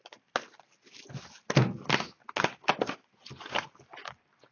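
Hockey trading cards and a cardboard card box being handled and set down on a counter: a run of short knocks and rustles.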